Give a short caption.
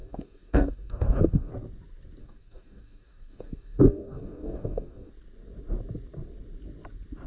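Muffled underwater sound picked up through a camera housing as a spearfisher swims: irregular swishes and knocks of water movement and handling.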